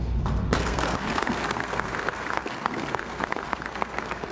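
Audience applauding: a few scattered claps, then full clapping from about a second in, holding steady.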